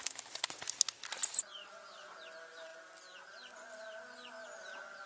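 Rustling and knocking as the camera is handled, loudest just before it stops. Then high, short falling bird chirps, two to three a second, over a steady hum with several held tones.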